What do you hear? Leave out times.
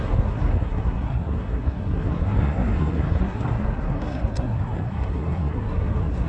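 Steady low rumbling outdoor background noise with a few faint ticks.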